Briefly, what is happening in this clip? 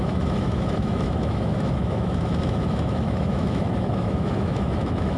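Car driving steadily along the road, heard from inside the cabin: even engine and tyre noise with a faint steady whine over it.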